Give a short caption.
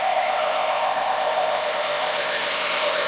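Mini crawler tractor's 954 cc two-cylinder diesel engine running steadily under load, driving a PTO flail mower that shreds grass and brush.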